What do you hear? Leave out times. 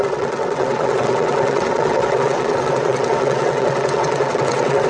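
Butterfly domestic sewing machine running steadily at speed with its bobbin winder engaged, filling a bobbin with thread.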